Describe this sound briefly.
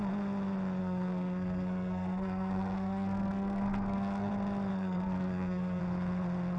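Suzuki GSX-R1000 inline-four engine heard from an onboard mount, running at steady high revs.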